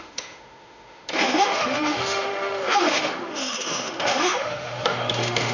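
Motors of a shuffleboard robot's gantry driving its carriage along threaded lead screws: a motor whine that sweeps up in pitch, holds and sweeps down again, several times in a row, as the carriage speeds up, travels and slows. There is a short pause about half a second in before the moves begin.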